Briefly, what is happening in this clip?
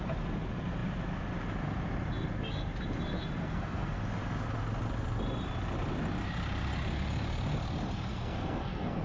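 Steady rumble of wind and road noise from riding along a road, with vehicle traffic.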